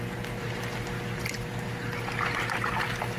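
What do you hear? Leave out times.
Water being poured from a plastic fish-shipping bag into a plastic tub, splashing and trickling, with a few sharp clicks from the handled bag. A steady low hum runs underneath.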